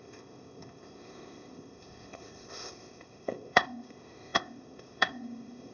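Three sharp metallic clicks, each followed by a brief low ring, from the grinding vise and workpiece as a metal cylinder block is seated and clamped for milling, after a faint rustle of handling.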